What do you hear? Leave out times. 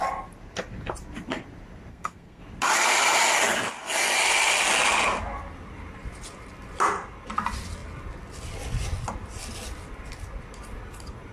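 Electric hand blender with a mini chopper jar chopping fresh spinach leaves in short pulses.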